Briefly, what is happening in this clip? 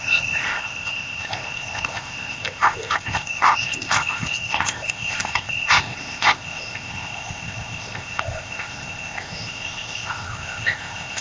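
Night insects trilling steadily at one high pitch throughout, with a few short metallic clicks and clinks from the dog's chain leash scattered through it.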